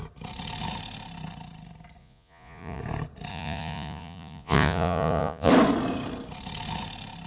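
Tiger roaring: several roars in a row, the two loudest about four and a half and five and a half seconds in, dying away near the end.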